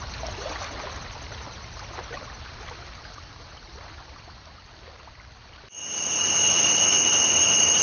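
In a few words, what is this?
stream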